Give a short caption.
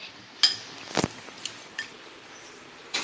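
Steel spoon clinking and scraping against a glass bowl while raw chicken pieces are mixed with turmeric and salt.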